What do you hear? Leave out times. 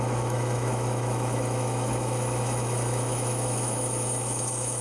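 Drill press running with a DeWalt twist drill cutting steadily through a steel wrench at an appropriate feed and speed: a steady motor hum under a continuous cutting noise.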